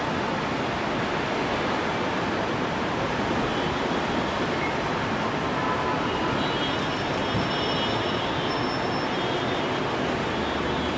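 Steady, dense background noise of a busy airport terminal hall, unbroken throughout, with faint high-pitched tones coming in about halfway through.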